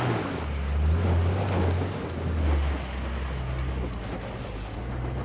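Nissan Patrol engine labouring under load as the ute crawls up a rocky step, its low note swelling and easing, with a dense rough noise of tyres scrabbling over dirt and rock.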